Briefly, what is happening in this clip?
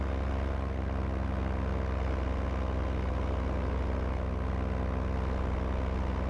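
Paramotor engine and propeller running steadily in flight, heard close up from the pilot's own frame.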